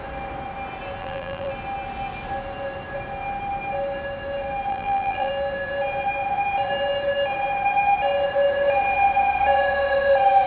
Sec., Zhongxiao E. Rd., Da’an Dist., Taipei City - Sound of an ambulance
In the street, Traffic Sound, Sound of an ambulance
Zoom H4n + Rode NT4